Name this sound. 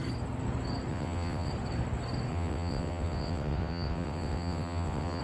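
cricket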